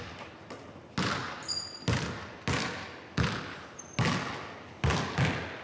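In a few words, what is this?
basketball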